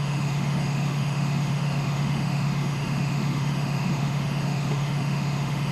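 Steady low hum of a powered-on FLSUN S resin 3D printer, with a couple of faint taps of a finger on its touchscreen near the end.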